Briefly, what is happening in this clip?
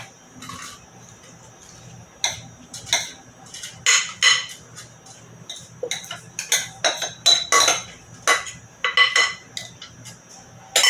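Irregular clinks, taps and scrapes of a bowl and utensil against an aluminium cuscuzeira as moistened corn flakes are scraped into it.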